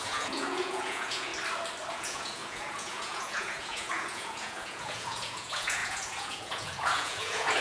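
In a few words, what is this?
wading water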